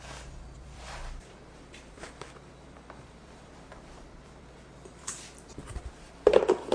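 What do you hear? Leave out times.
Handling sounds of a plastic food-storage tub. A plastic bench scraper works soft bread dough into the tub, with soft scrapes and light knocks.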